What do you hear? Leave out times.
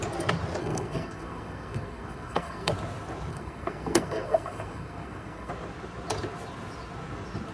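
Singer Heavy Duty sewing machine turned slowly by its hand crank, stitching through a leather strap.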